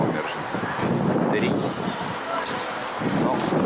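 Indistinct talking: a person's voice speaking in short phrases that cannot be made out.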